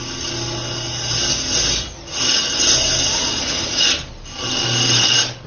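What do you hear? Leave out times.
Wood lathe spinning a tree-root plate blank while a long-handled gouge cuts into it, over the lathe motor's steady hum.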